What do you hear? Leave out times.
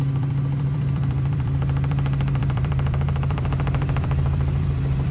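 Robinson R44 helicopter in flight heard from inside the cabin: a steady drone of its six-cylinder piston engine and rotor system.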